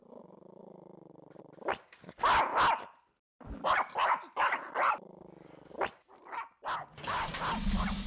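A dog growling low, then barking loudly in a string of barks, the two loudest about two and a half seconds in, with a rush of noise near the end.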